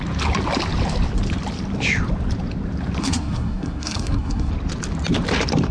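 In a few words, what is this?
kayak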